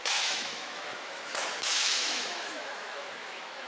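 Three sharp cracks of rattan weapons striking in armoured combat: one about a quarter second in, then two in quick succession a little over a second later, each trailing off in the echo of a metal-walled hall.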